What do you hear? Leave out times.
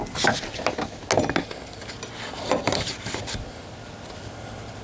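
Plastic trim stick and belt molding puller working at a car door's outer belt molding.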